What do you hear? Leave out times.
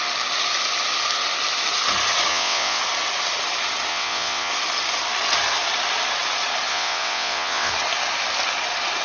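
Oil sizzling with a steady, dense crackle in a stainless steel pot as salmon head pieces fry on sautéed onion and tomato, with a few soft knocks.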